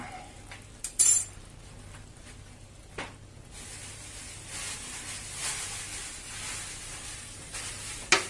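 A metal spoon clinks sharply twice against a stainless steel frying pan, followed by a smaller knock. Then a glass spice shaker is shaken over the pan for a few seconds, giving a soft hiss of falling grains, and a single sharp knock comes near the end.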